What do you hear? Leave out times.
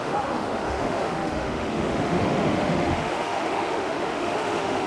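Ocean surf washing in, rising and falling in slow swells, with wind rumbling on the microphone.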